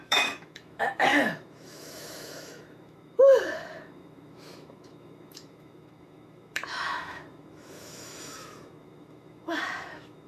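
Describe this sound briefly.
Eating a bowl of extremely hot Korean fire noodles: utensils clicking and clinking against the bowl.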